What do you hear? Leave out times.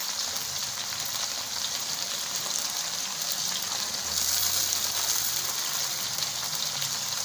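Cut okra frying in hot oil in a kadai.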